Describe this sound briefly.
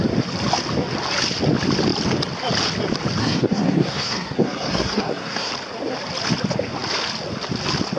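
Wind buffeting the microphone above shallow sea water.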